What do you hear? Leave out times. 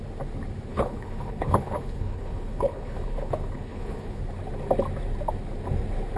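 Sea water lapping and slapping against a plastic Hobie Outback kayak hull, with a steady low wind rumble. Irregular small knocks and clicks run through it as a fish is reeled in on a spinning rod.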